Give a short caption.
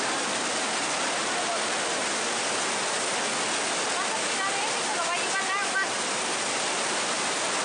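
Heavy downpour with rainwater rushing down a flight of stone steps like a waterfall: a loud, steady rush of water.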